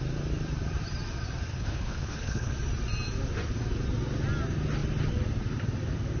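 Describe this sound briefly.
Busy street ambience: motorbike engines running and passing, over a steady low rumble.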